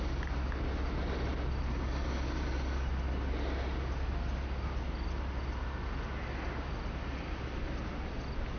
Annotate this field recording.
Walk over night on the trace of Walter Benjamin: start at Port Bou City Library at 11:54 of Wednedsay September 27 2017; up to Memorial Walter Benjamin of Dani Karavan, enter the staircases of the Memorial, stop sited on external iron cube of Memorial, in front of sea and cemetery, back to village.